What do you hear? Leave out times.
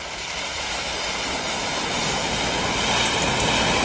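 Ford Ranger pickup truck wading through deep floodwater, its bow wave rushing and splashing, with the engine running underneath.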